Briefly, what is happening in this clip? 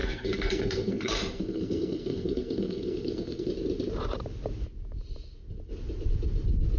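Handling noise from a GoPro in its protective case being carried: rubbing and scattered clicks over a steady low noise.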